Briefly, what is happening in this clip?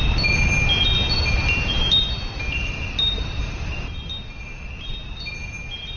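High chimes ringing at random in loose, overlapping notes, slowly fading away.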